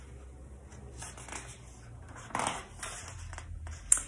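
Soft paper rustling as a page of a picture book is turned, with one brief louder rustle about two and a half seconds in, over a faint low room hum.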